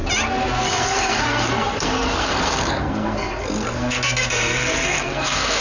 sea room, Novigrad, Croatia - moody tales
built in closet, open windows
16 July 2013